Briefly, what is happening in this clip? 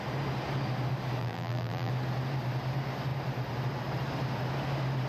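Column of tanks and wheeled armoured personnel carriers driving past. Their heavy engines run with a steady, deep hum over a continuous rolling rumble of tracks and tyres on the road.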